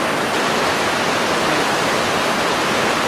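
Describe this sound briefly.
Fast mountain stream rushing over rocks: a steady, unbroken noise of white water.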